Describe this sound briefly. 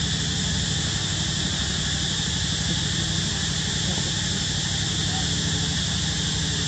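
Steady chorus of insects such as crickets or cicadas, an unbroken high buzz that holds an even level throughout.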